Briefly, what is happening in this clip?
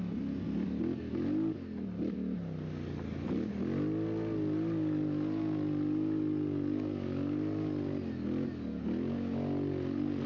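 ATV engine under hard riding, its pitch rising and falling over and over as the throttle is opened and closed.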